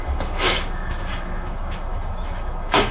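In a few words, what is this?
click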